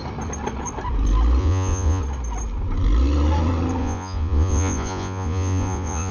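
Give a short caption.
CAT D6R XL crawler bulldozer's diesel engine running under working load.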